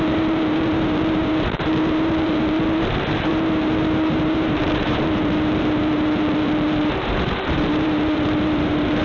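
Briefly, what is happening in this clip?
Electric motor and propeller of an FPV model aircraft under steady power: a steady hum under loud hiss.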